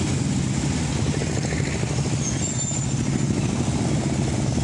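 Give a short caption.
A long column of motorcycles, many of them Royal Enfields, riding past together, their engines blending into one steady, continuous drone.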